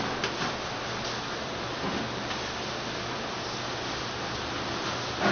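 Steady rushing kitchen noise with a low hum, with a few light clicks of metal tongs against the steel wok rack and tray, and a brief louder clatter near the end.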